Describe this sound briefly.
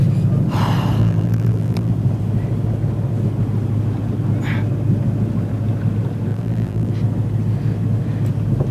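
Boat engine running steadily with a low, even engine note.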